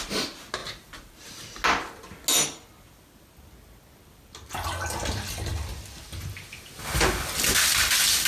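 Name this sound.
fizzing foam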